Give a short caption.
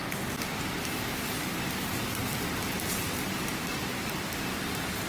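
Marinated chicken skewers sizzling over glowing charcoal: a steady hiss with a few faint clicks.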